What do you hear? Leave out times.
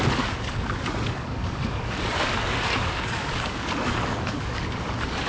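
Small waves washing onto a sandy shore.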